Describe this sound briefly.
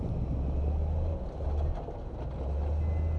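Heavy diesel engines of dump trucks and a bulldozer running, a deep steady drone that breaks up and shifts in load a few times.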